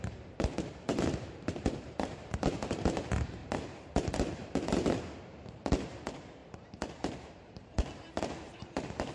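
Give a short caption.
Consumer firework batteries (multi-shot cakes) going off in rapid succession.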